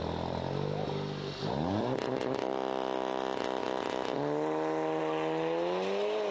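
Modified Volkswagen Golf engine revving hard: the revs climb steeply about one and a half seconds in and hold high, drop and climb again about halfway through, dip briefly near the end and hold high once more.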